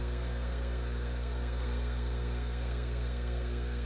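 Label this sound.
electrical hum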